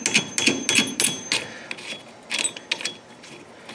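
Sharp metal clicks and clinks as a castle nut is spun on by hand over a lock washer onto the threaded stub of a new CV axle at the front hub. There is a quick run of about six clicks in the first second and a half, then a few scattered ones around the middle.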